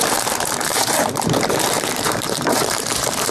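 Clear plastic candy wrapper crinkling and crackling as hands unwrap a soft twisted candy bite.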